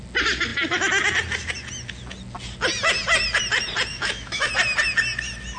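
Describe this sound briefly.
People laughing.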